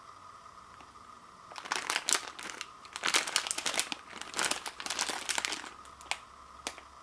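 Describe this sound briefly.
Plastic instant-ramen packet crinkling as it is handled, torn open by hand and its noodle block and sauce sachet pulled out, in irregular bursts of crackling with short pauses between.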